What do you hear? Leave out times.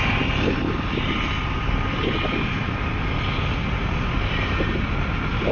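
Outdoor ambience: wind buffeting the microphone in irregular gusts over a steady low rush.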